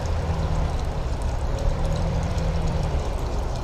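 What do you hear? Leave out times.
Lawn power equipment running in the distance: a steady rushing hiss, with an engine drone that comes and goes.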